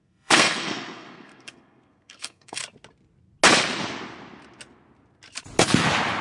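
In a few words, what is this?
rifle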